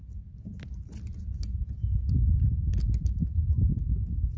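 Small plastic clicks and rubbing as a wiring connector is worked by hand into the socket of a 2005 Honda Accord's dome light housing. A low handling rumble with soft knocks grows about two seconds in.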